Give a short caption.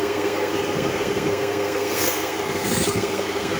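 Water gushing from a tube well's discharge pipe into a concrete tank, splashing steadily, with a constant low hum underneath.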